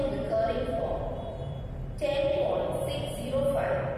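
A person speaking, in talk broken by short pauses.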